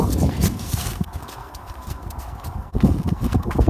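Hoofbeats of a ridden horse on a snow-covered arena, with a run of heavier thuds about three seconds in.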